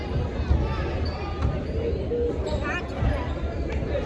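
Basketball being dribbled on a hardwood gym floor during play, repeated low bounces under the voices and calls of spectators in the gym.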